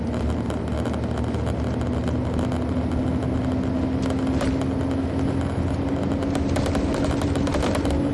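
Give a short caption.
Detroit Diesel Series 60 diesel engine of a 2002 MCI D4000 coach running under way, heard from the rear of the cabin.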